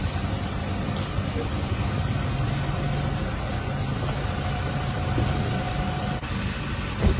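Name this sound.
car engine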